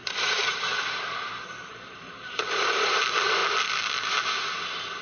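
Firework shells bursting into a red and green coconut to crackling effect, heard through a computer's speakers: a sudden burst about a third of half a second in and another about two seconds in, each trailing into a dense crackling hiss that slowly fades.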